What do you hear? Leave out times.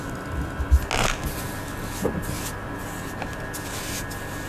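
Small handling noises of craft supplies on a tabletop.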